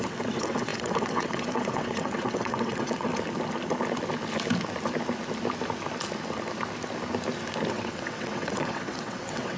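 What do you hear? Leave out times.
Pot of sinigang broth at a rolling boil, bubbling steadily. A few sharp splashes and clicks.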